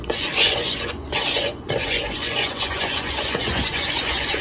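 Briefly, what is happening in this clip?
Metal spoon stirring and scraping a runny flour, salt and water mixture around a plastic bowl.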